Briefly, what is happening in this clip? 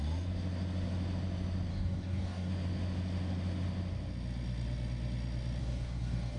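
A portable engine-driven air compressor runs with a steady low hum.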